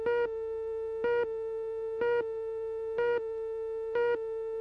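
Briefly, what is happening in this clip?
Line-up tone under a videotape slate, with no speech.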